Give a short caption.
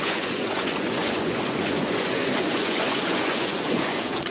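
Ocean surf washing onto the beach with wind buffeting the microphone: a steady rushing noise.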